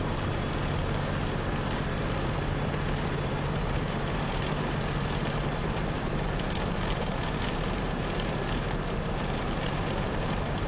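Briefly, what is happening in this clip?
Semi truck's diesel engine droning steadily with road and wind noise at highway speed, heard from inside the cab.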